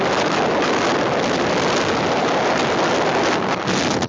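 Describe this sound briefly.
Car at about 100 km/h: steady road and engine noise.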